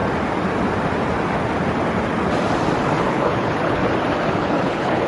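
Water of a small rocky stream rushing and tumbling over boulders in a steady, even rush.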